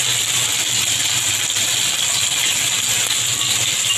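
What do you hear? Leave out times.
Hot oil sizzling in a kadai with fenugreek seeds frying in it: a steady hiss with small crackles.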